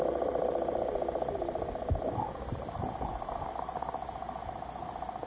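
Underwater sound in shallow water: a rapidly pulsing buzz that fades away over the first three seconds, a single sharp thump about two seconds in, and scattered low knocks.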